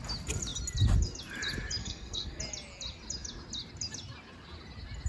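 Small birds chirping, a run of short high falling notes repeated a few times a second, over a low wind rumble on the microphone. There is a single low thump about half a second in.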